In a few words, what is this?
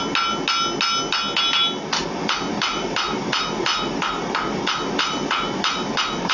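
hammer on anvil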